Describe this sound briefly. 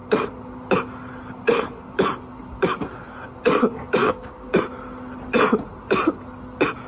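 A man coughing hard after a bong hit.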